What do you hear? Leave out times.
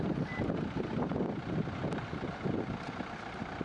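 SUV and car engines running in a slowly moving motorcade, with people talking nearby.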